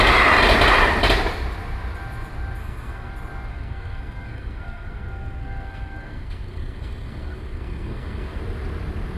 新農街二段209巷, Yangmei Dist. - Railroad Crossing
Railroad Crossing, train runs through, Traffic sound
Taoyuan City, Taiwan